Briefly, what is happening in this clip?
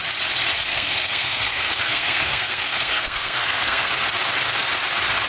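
Cubes of firm tofu frying in hot oil in a stainless steel pan: a loud, steady sizzle as more cubes are slid in, with a couple of brief knocks.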